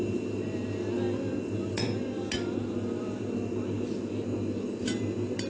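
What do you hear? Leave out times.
Metal knife clicking against a plate as it cuts through a slice of cake.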